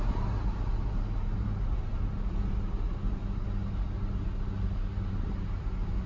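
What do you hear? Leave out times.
Inside a car cabin at highway speed: a steady low engine and road drone.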